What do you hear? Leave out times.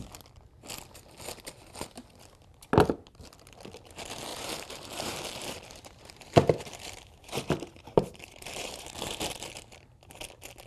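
Plastic packaging bags crinkling and rustling in irregular spells as speaker cables are pulled out of their wrap, with a few sharp knocks from the handling.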